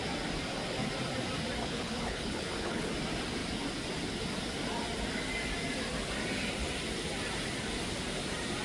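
Indoor water-curtain feature: falling water makes a steady rushing hiss, with faint voices of passers-by underneath.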